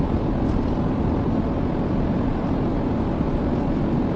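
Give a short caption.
Steady road noise of a car cruising on an expressway, tyre and engine noise heard from inside the car.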